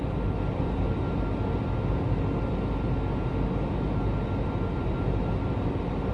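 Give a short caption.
Steady cabin noise of an Airbus A320-family jet airliner in flight, heard from inside the cabin: an even roar of engines and rushing air with a thin steady whine above it.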